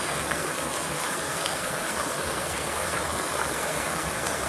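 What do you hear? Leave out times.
Shallow rocky creek flowing over stones: a steady rush and trickle of water.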